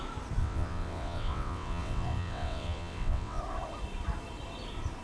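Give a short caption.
Dove cooing.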